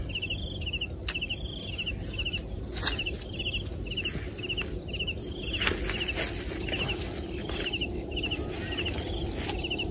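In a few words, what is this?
animal call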